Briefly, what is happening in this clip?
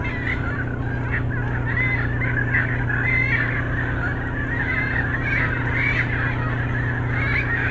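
A continuous chorus of many short, wavering animal calls, thick with overlapping voices, over a steady low electrical hum.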